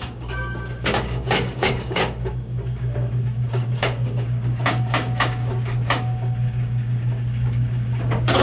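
Ignition knob of a Rinnai gas salamander grill turned again and again, its igniter clicking in an irregular run with a quick cluster of clicks near the end, over a steady low hum. The burner does not catch because the gas supply has not been turned on.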